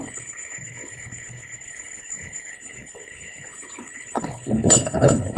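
Hard plastic knocks and clatter as a Suzuki Raider 150 Fi headlight housing is handled and moved about, with two loud knocks near the end. Under it, a steady high pulsing chirp of night insects.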